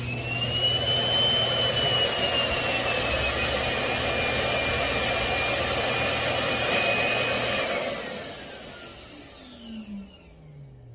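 Roborock S7 MaxV Ultra dock's self-emptying suction motor running, sucking debris out of the robot's dustbin. It starts abruptly and runs loud and steady with a high whine that rises slightly and then sags. About seven and a half seconds in it cuts out and winds down with a falling whine.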